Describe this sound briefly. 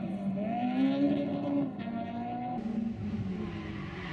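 Honda Civic hatchback race car's engine revving hard, its pitch climbing and dropping again and again through gear changes and corners.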